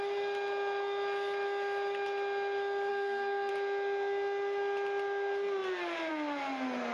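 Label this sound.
vacuum cleaner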